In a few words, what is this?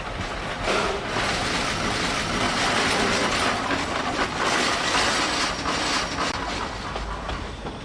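train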